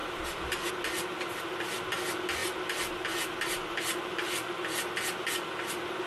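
Paint being mixed and worked with quick, uneven scraping strokes, several a second, over a steady low hum.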